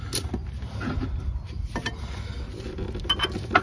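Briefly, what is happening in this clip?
Scattered metallic clicks and knocks as the lower end of a new rear shock absorber is worked by hand against its axle bracket, lining up the mounting eye to slide the bolt through.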